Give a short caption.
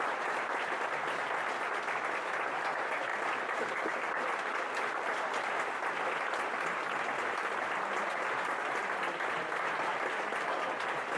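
Audience applauding.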